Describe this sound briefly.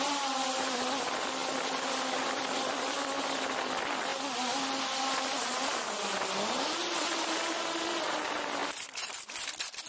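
DJI Mavic 2 Pro quadcopter's propellers whining close up over a rushing hiss, the pitch sliding up and down as the motors change speed.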